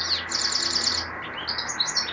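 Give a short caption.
Caged European goldfinch singing: fast, high twittering phrases.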